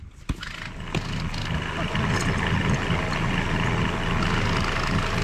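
Engine of a front-end loader tractor running, growing louder over the first two seconds and then holding steady with a low hum.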